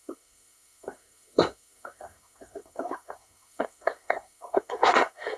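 Cardboard charger box being opened by hand, its blue inner tray sliding out of the paper sleeve: scattered scrapes and clicks, with one sharp click about one and a half seconds in and a busier run of scraping near the end.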